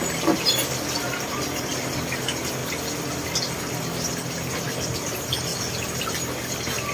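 Steady hiss of running or falling water, with a few faint scattered ticks.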